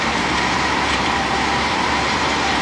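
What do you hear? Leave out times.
Steady hiss of rain over a continuous background of city and railway noise.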